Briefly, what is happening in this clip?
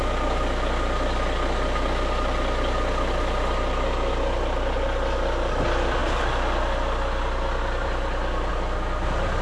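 Vintage Scania Vabis truck's diesel engine idling steadily.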